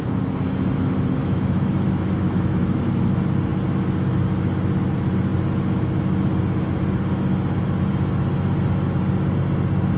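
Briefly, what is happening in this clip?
MAN Lion's City Euro 6 city bus with its D0836 LOH six-cylinder diesel idling steadily at a standstill.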